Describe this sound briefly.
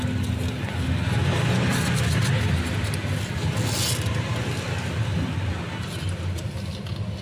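A steady low rumble.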